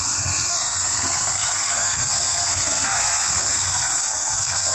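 Steady rush of falling water from a decorative waterfall.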